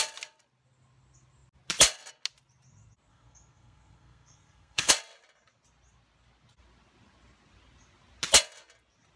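QB78 CO2 air rifle firing four shots, irregularly spaced over about nine seconds. Each sharp crack is followed a fraction of a second later by a fainter knock, the pellet striking the steel rooster target.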